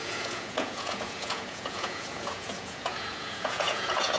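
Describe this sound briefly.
Screwdriver work and wire handling at an electric water heater's top wiring box: irregular clusters of small metal clicks, taps and scrapes as the screwdriver meets screws and sheet metal and the stiff wires are moved.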